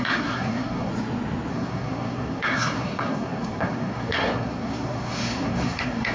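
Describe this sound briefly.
Scattered light clicks and taps of plates and toasted bread being handled on a table, about eight short sharp ones spread out over low room noise.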